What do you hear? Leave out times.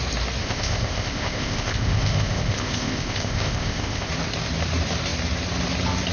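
Steady rain falling, with scattered drops ticking on a surface.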